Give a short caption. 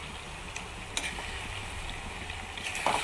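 Chicken curry sizzling in a steel pot as a spatula stirs it, with scattered clicks and scrapes of the spatula against the pot over a steady frying hiss.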